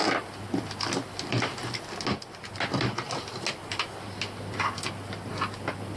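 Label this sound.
handling noise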